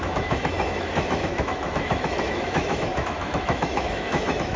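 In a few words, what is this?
steam train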